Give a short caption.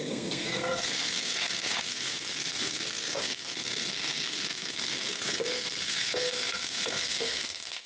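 Diced bacon sizzling and crackling in a frying pan.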